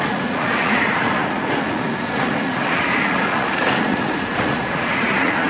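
A 40-mould pizza cone making machine running: a steady mechanical clatter and hum with a faint high whine. The noise swells about every two seconds.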